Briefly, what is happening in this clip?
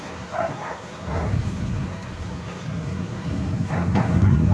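Steady rain with low rolling thunder.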